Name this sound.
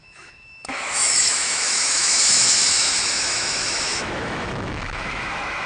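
model rocket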